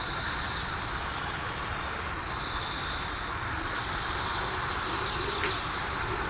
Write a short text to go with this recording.
Night birds in urban surrounding. Recorded with SD mixpre6 and a pair of 172 primo clippys (omni mics) in AB stereo setup.